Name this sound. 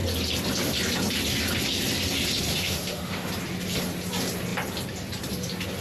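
running water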